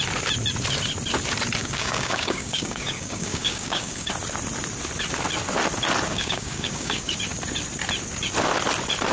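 Rustling and clicking of camping gear being handled, growing louder near the end, with faint bird chirps in the forest.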